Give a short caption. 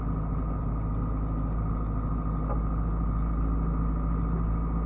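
1987 Dodge Raider's engine running steadily, heard from inside the cab.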